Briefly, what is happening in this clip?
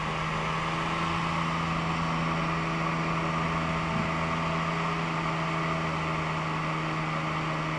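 Airboat engine and air propeller running steadily under way, a loud continuous drone holding one steady pitch.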